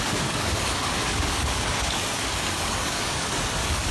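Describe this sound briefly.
Steady rain falling on a flooded street and paving, a dense even hiss of drops on water and pavement.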